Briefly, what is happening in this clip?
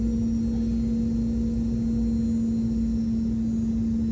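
Cabin noise of a Boeing 717-200 airliner on approach.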